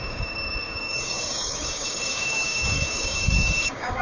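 A steady high hiss starts about a second in and cuts off suddenly just before the end, over a faint constant high-pitched whine and some low rumbling.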